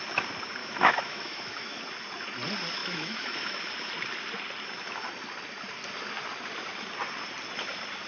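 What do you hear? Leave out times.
Rocky forest stream running, a steady rush of water.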